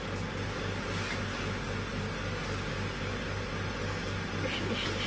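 Kitchen range hood extractor fan running with a steady whooshing hum, over the low sizzle of sambal frying slowly on low heat in a wok.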